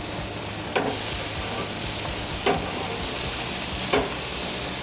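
Hamburger patties sizzling steadily on the grates of a propane gas grill, with three sharp clicks about a second and a half apart.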